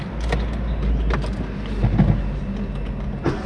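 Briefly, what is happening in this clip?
Volkswagen Gol Trend's four-cylinder engine running at idle, a steady low hum heard from the driver's seat, with scattered light clicks and knocks.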